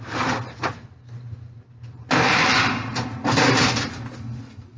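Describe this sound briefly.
Foil pans of baked chicken drumsticks being pulled from an electric oven and set on the stovetop, with light knocks and foil clatter.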